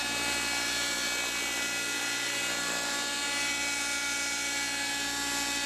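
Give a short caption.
Raptor 30 V2 radio-controlled helicopter's OS 32SX-H two-stroke glow engine, fitted with a Zimmermann silencer, running steadily at hover with a high-pitched whine.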